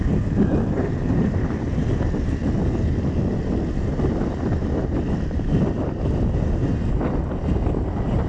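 Steady wind rumble on the microphone over road noise from a moving vehicle, even throughout with no distinct events.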